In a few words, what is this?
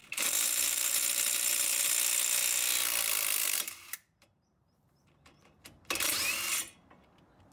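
power wrench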